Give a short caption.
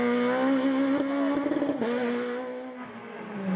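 Rally car engines revving hard as the cars brake and accelerate past, the engine note climbing and dropping with the gear changes. Several passes follow one another, with abrupt breaks between them.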